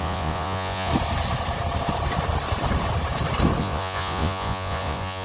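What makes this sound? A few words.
tractor engine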